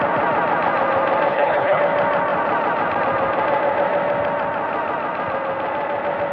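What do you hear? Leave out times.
Soundtrack of a performance film played over the hall's speakers.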